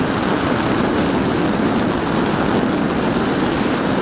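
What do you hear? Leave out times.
Wind rushing over the onboard camera of a Bixler 3 RC glider in flight: a steady loud rush of air.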